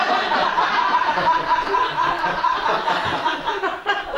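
Theatre audience laughing loudly, a dense crowd of many voices, dying away near the end.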